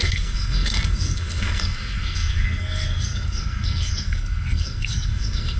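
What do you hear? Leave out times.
Scattered knocks and scrapes of a short-handled hand hoe digging into soil and clods during potato harvesting, with birds chirping throughout over a low rumble.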